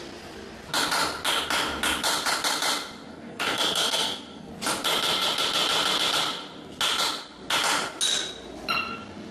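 Claw hammer tapping on a wooden newel post in quick runs of light strikes, about five or six a second, with a slight ringing tone; the runs stop and start several times.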